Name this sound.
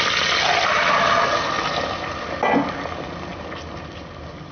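frying oil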